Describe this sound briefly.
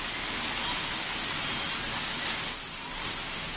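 Heavy rain mixed with hail pelting a street and parked cars: a steady, dense hiss.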